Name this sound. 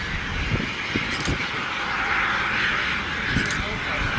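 jet engine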